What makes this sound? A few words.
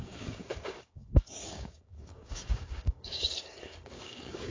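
handling noise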